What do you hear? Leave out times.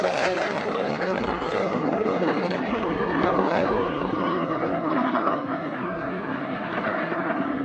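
F-4EJ Kai Phantom II's twin J79 turbojets at full power as the jet lifts off from a touch-and-go and climbs away.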